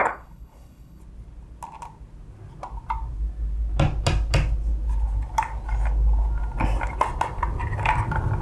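Small metal and plastic parts of a Toshiba e-Studio 856 copier's waste-toner unit being handled by hand: scattered clicks and light knocks, more frequent and louder from about two and a half seconds in, as a retaining ring is worked off and the lower shaft is drawn out.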